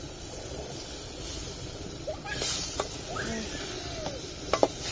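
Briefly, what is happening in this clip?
Tomato pieces sizzling in hot oil in a steel pot.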